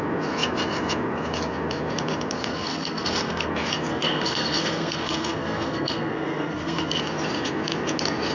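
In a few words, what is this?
kitchen utensils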